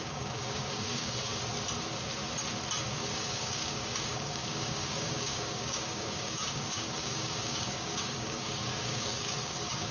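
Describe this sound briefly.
Fried rice sizzling on a flat-top teppanyaki griddle while steel spatulas scrape, chop and press it, with frequent sharp clicks and scrapes of metal on the hot plate over a steady frying hiss.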